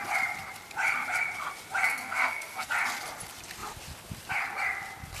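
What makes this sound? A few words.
dog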